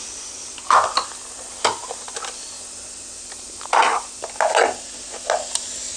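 Hands handling small plastic objects: faint scattered clicks and knocks, the loudest about a second in and about four seconds in.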